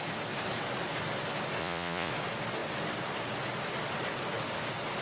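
Textile mill machinery running: a loud, steady, dense mechanical clatter.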